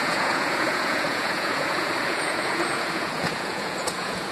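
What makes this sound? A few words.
background noise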